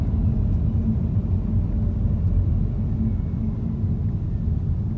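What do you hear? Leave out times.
A car's engine and road noise heard from inside the cabin.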